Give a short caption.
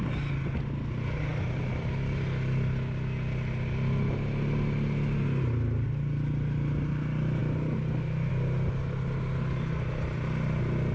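ATV engine running under way on a trail, its pitch dipping briefly and coming back up several times as the throttle eases and opens again.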